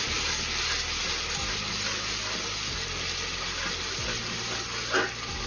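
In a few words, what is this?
frying food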